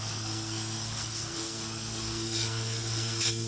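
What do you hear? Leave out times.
Spray foam insulation gun hissing steadily as the foam is sprayed, over a steady low hum.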